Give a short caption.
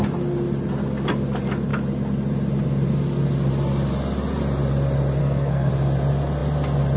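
Large diesel engine running steadily.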